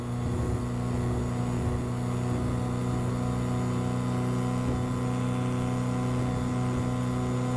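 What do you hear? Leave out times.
Self-launching glider's engine and propeller running at steady full takeoff power, one constant droning note.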